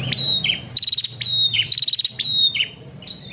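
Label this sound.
songbird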